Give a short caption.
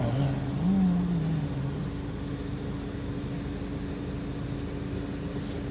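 Car idling, heard from inside the cabin: a steady low hum with a constant tone running under it.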